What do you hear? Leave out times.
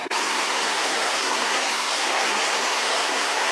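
Small rocky mountain stream cascading over boulders, a steady rush of water.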